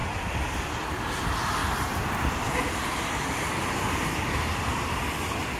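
Road traffic on the wet road below: a steady hiss of tyres with a low rumble under it, swelling in the middle and easing off near the end.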